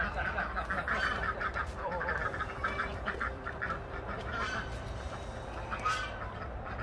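A flock of domestic geese and ducks calling over and over in a rapid, continuous chatter, the birds clamouring while being fed small worms.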